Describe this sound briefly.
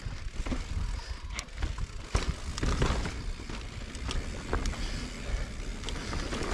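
A 2021 Giant Reign Advanced Pro 29 full-suspension mountain bike riding down a rocky dirt trail: steady tyre noise over dirt and rock, with frequent rattles and knocks from the bike as it goes over bumps.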